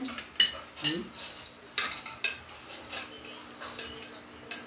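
Metal spoons and forks clinking and scraping against plates and glass serving dishes as people eat, in a scattered series of sharp clinks.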